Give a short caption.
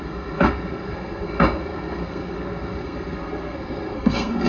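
Kitchen knife knocking on a plastic cutting board while dicing avocado.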